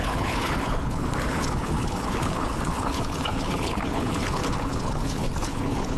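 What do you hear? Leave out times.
An electric mountain bike being ridden along a forest trail: steady rolling noise with frequent rattles and clicks from the bike over rough ground, and a steady low hum throughout.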